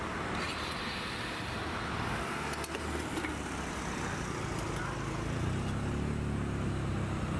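Road traffic running steadily, with a vehicle engine growing louder close by in the second half.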